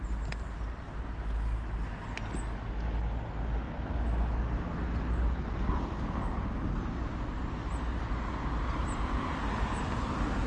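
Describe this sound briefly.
Street traffic noise.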